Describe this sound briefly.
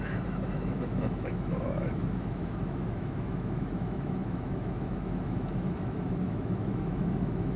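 Car cabin road noise while driving at speed: a steady low rumble of engine and tyres.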